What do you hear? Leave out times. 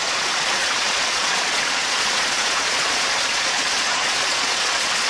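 Small rocky stream running over little cascades.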